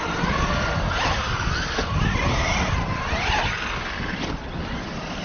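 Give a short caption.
Losi Super Baja Rey 1/6-scale brushless electric RC truck's motor whining, its pitch gliding up and down several times as the truck speeds up and slows. A low, irregular rumble runs under it.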